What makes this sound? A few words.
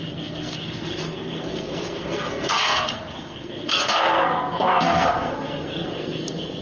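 scraping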